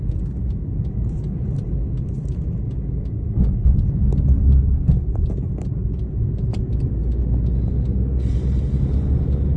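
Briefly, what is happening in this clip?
Steady low rumble of road and wind noise inside a car driving through a sandstorm, with scattered light ticks.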